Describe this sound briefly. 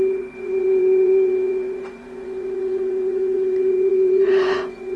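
A tuning fork rings with one steady tone whose loudness swells and fades in slow waves, without being struck again.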